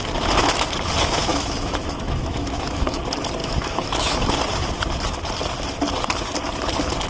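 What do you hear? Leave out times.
Mountain bike riding fast down a dirt singletrack, heard close up: tyres crunching over dirt and loose stones and the bike rattling over the bumps, over a low rumble.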